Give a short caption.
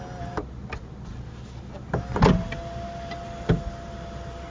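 Electric moonroof motor of a 2014 Lexus IS350 whining steadily as the glass panel slides.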